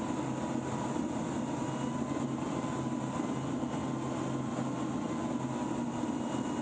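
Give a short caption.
Steady drone of a Pilatus PC-9M's turboprop engine and propeller mixed with rushing airflow, heard from a camera mounted on the aircraft in close formation flight.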